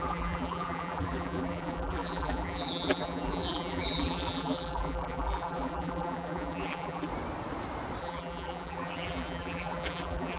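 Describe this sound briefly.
Woodland birdsong: many small birds chirping and calling in short, scattered notes over a steady background hiss.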